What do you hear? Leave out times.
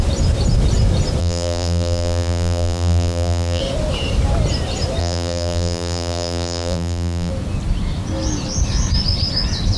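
Birds singing.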